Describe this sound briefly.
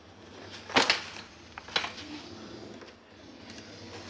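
A large zippered fabric travel bag being handled: a few scattered clicks and knocks.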